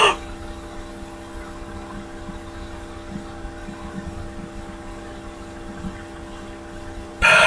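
A person takes a short, quick breath in, holds it for about seven seconds while only a steady electrical hum is heard, then lets it out in a loud gasp near the end.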